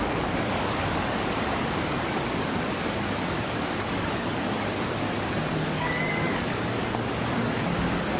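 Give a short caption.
Fast river rapids rushing steadily over boulders, an even loud wash of water noise.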